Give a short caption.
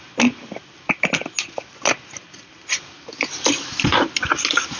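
Irregular soft clicks and crackles close to the microphone, scattered unevenly.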